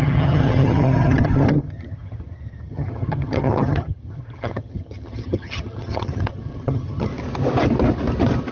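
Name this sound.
heat gun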